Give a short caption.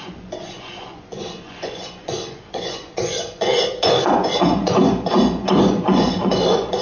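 A blade scraped back and forth across a small block on a tabletop, making rasping strokes in three spells, with quieter ticks between them.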